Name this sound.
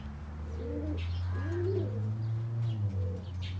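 pigeon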